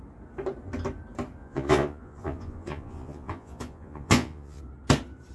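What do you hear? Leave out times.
Plastic knocks and clicks as a moulded plastic Batmobile body shell is shifted and pressed down onto a pedal car's metal frame.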